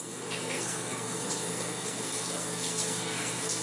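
Water running steadily from a tap into a bathtub as it fills.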